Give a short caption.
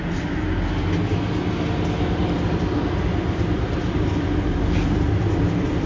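Mercedes-Benz Citaro C2 Hybrid city bus's diesel engine running steadily.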